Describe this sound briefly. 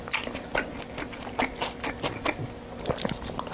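A person chewing and biting mouthfuls of rice and Korean side dishes, with many small wet mouth clicks and about three louder, longer bursts of eating noise as new mouthfuls go in.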